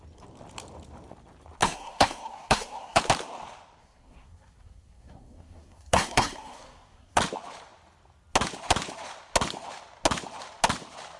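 9mm major Open-division race pistol firing rapid shots, mostly in quick pairs (double taps on each target), in two strings with a short pause between them while the shooter moves.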